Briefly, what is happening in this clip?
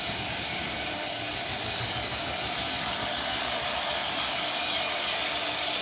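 CNC router spindle running and carving a relief pattern into a hardwood bed leg: a steady whine over the continuous noise of the bit cutting wood.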